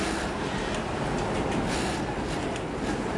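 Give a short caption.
Industrial flatlock sewing machine stitching the waistband of a pull-on short, over the steady machine din of a garment factory floor, with a few brief clicks.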